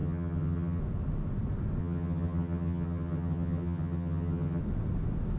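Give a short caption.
Renault Clio E-Tech Hybrid's 1.6-litre four-cylinder petrol engine under hard acceleration, heard in the car over a steady rush of wind and road noise.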